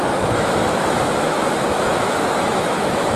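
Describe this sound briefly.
Ocean surf breaking close by.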